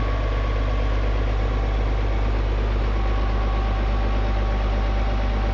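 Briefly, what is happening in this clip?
The 6.8-litre six-cylinder diesel engine of a 2004 McCormick MTX150 tractor idling steadily, a deep even engine note with a faint steady whine above it.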